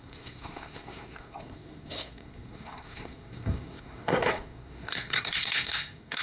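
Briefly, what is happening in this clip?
Kitchen utensils clinking and scraping against a stainless steel mixing bowl as beef mince is seasoned: scattered short clinks and scrapes.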